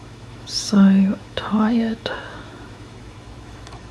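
A person's voice saying a short two-part word or phrase, softly, about a second in, set off by a hiss at the start and a couple of light clicks; a faint low steady hum of room tone lies underneath.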